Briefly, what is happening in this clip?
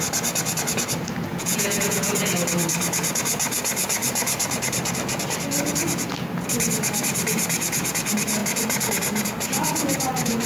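Felt-tip marker scribbling on paper while colouring in. A fast run of short back-and-forth strokes that breaks off briefly a few times.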